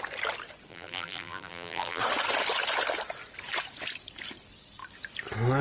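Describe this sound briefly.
Plastic toy vehicles swished by hand through shallow muddy water: splashing and trickling in spells.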